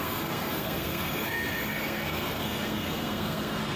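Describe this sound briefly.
Hyderabad Metro electric train running on the elevated track out of sight, a steady rumble with faint high squealing tones from the wheels.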